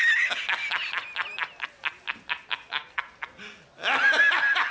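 A man laughing hard: a quick, even run of short 'ha' pulses, about six a second, breaking into a longer, higher laugh about four seconds in.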